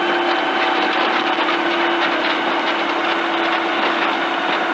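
C42 microlight's engine running steadily at low power while the aircraft lines up on the runway, heard through the cockpit intercom as an even hum with faint ticks.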